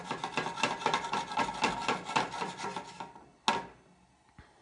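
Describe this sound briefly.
Eggs being stirred quickly in a stainless steel frying pan with a utensil.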